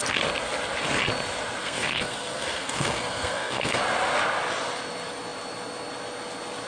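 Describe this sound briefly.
Vacuum cleaner running through a crevice-tool nozzle, a steady motor hum.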